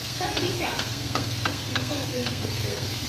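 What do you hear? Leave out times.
Vegetables sizzling in a hot wok on a gas burner, stirred with a wooden spatula that scrapes and clicks against the pan again and again.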